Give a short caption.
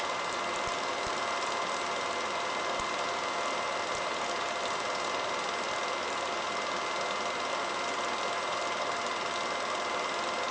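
Home-movie film projector running: a steady mechanical whir and fine clatter, unchanging throughout.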